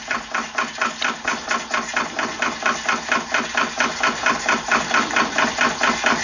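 Empire B-43 model steam engine running steadily, its single cylinder giving a quick, even beat of puffs, several a second.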